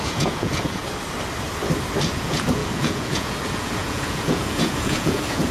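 South West Trains electric multiple unit running past, its wheels clacking irregularly over the rail joints over a steady low rumble.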